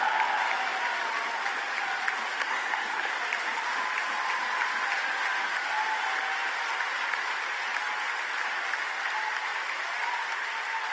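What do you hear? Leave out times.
A large audience applauding.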